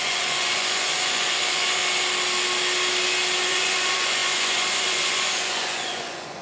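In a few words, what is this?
power tool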